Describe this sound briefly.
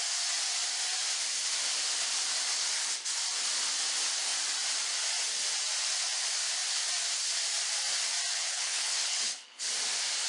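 Air touch-up spray gun hissing as it lays light misted coats of Partall PVA film mold release at high air pressure.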